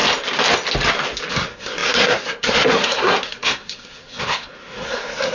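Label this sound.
plastic bag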